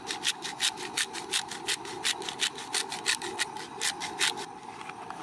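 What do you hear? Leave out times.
Spice shaker shaken over a glass bowl of shrimp.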